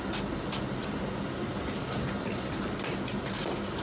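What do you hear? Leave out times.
Knife peeling an unripe green mango: faint, irregular crisp cuts and scrapes through the skin.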